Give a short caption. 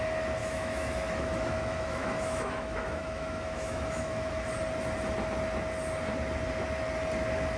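Interior running sound of a JR East 211 series 0 electric train with field-added excitation control: the steady rumble of wheels and running gear, with a constant tone held at one pitch over it.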